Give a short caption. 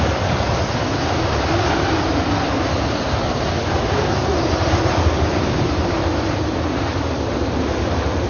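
A steady rushing noise with a low hum that slowly wavers in pitch.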